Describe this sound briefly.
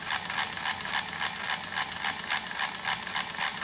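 Motorised TrackMaster Thomas toy engine running.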